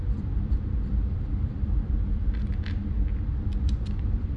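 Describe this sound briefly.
A steady low mechanical rumble and hum, unchanging throughout.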